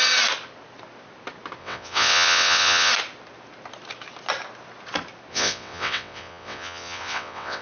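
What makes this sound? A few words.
electric screwdriver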